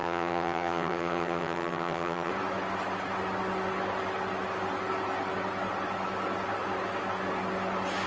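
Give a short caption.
Steady electrical hum and buzz of a BSS-040 bandsaw blade butt welder as its transformer passes current through the clamped blade, heating and annealing the fresh weld.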